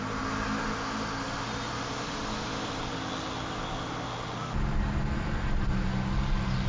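A steady low mechanical hum over outdoor background noise; about four and a half seconds in it shifts abruptly to a louder, lower rumble.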